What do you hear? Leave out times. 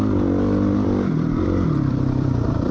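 Suzuki RM-Z450 motocross bike's four-stroke single-cylinder engine heard from on board. It revs up and falls back again and again as the throttle is worked and the gears change while riding a lap.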